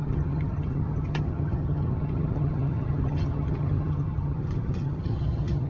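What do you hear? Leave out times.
Steady road and engine noise of a moving car heard from inside the cabin, with a few faint ticks.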